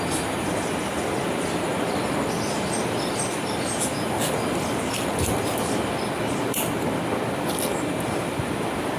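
Scattered small clicks and ticks of electrical wires and tools being handled, with one sharper click a little past halfway, over a steady faint high-pitched insect trill.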